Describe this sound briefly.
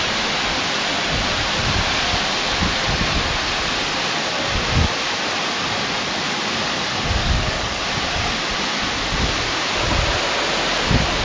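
Momoo Falls, a waterfall plunging onto rocks, heard close up: a loud, steady rush of falling and splashing water, with occasional low thumps.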